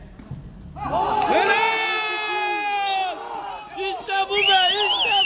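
Men's voices shouting on a football pitch: one long shout held at a steady pitch, then more shouts with a high, wavering yell near the end, the sound of players cheering a goal or a good play.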